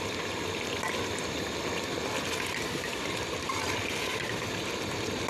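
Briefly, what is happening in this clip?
Metal ladle stirring chicken curry as it cooks in an aluminium pot, over a steady sizzle, with scattered clinks of the ladle against the pot.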